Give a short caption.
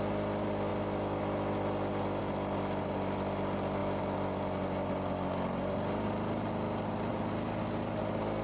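Lawn-Boy mower's two-stroke engine catching and running steadily at low speed.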